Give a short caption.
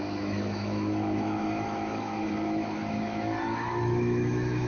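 A 40-horsepower outboard motor running at speed, pushing a metal boat across a river, with a steady drone over rushing wind and water spray.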